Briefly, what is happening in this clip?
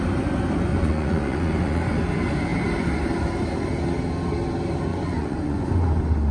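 Kubota DC-105X combine harvester's diesel engine running steadily while it cuts lodged rice.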